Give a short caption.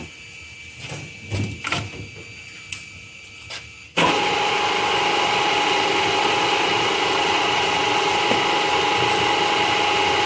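A Giddings & Lewis radial drill's 5 hp motor and spindle drive is switched on with a sudden start and runs with a steady whine. It is switched off and winds down, falling in pitch, with two sharp clicks.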